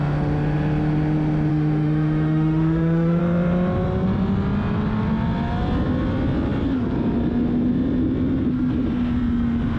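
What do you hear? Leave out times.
Carburetted 2000 Yamaha YZF-R1's inline-four engine running under way.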